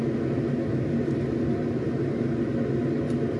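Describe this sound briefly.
Steady machine hum, like a kitchen appliance's motor, with a few faint clinks of a metal ladle against the steel pot and ceramic bowl as the soup is served.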